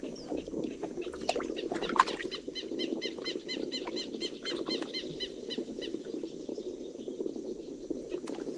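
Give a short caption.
Outdoor ambience with birds calling over a steady low background noise.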